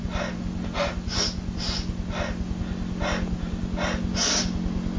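A woman's short gasping, sobbing breaths, about two a second, with two louder gasps near the end, over a steady low hum.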